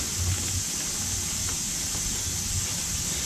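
Steady hiss with a few faint small clicks as metal parts are handled.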